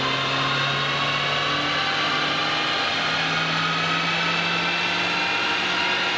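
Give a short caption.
2022 Honda Civic Si's 1.5-litre turbocharged four-cylinder making a run on a chassis dyno with a Spoon Sports drop-in air filter fitted. A layered whine climbs slowly in pitch for most of the run.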